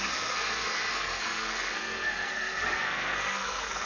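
Angle grinder's abrasive disc cutting through steel on a truck axle, a steady loud whine and hiss that runs without a break.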